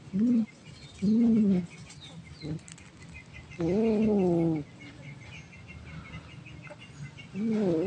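Domestic cat growling over prey it is chewing: four drawn-out moaning growls, each rising then falling in pitch, spaced irregularly, with faint high chirps behind.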